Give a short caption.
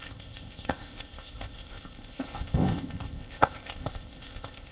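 A utensil stirring in a cooking pot, with scattered knocks and clicks against the pot over a low rumble.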